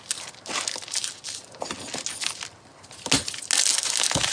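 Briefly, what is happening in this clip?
Hands crushing and crumbling blocks of powdery blue-dyed chalk: irregular dry crunches and crackles with softer crumbling in between.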